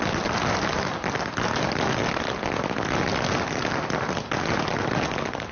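Feu de joie: a rapid, continuous ripple of blank rifle shots fired one after another down the ranks of the guard of honour. It lasts nearly six seconds and cuts off suddenly near the end.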